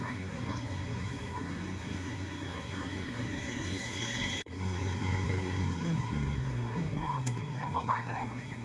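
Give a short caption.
Diesel engines of Kubota DC-95 and DC-70 rice combine harvesters running steadily in the field, with the harvesting just finished.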